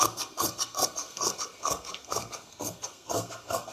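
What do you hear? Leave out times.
Large tailoring shears cutting through fabric on a table.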